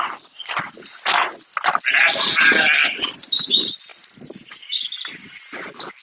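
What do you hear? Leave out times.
Sheep bleating faintly several times.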